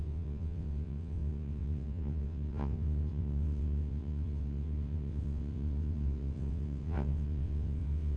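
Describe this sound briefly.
A car driving along a road, giving a steady low rumble of engine and tyres.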